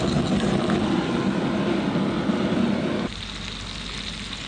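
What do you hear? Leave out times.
Pork intestines sizzling as they cook, heard in a run of short clips that cut abruptly from one to the next.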